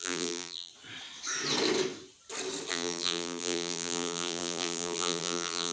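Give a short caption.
Hand-milking of a desi cow: rapid, rhythmic squirts of milk from the teats hissing into the milk already in the pail.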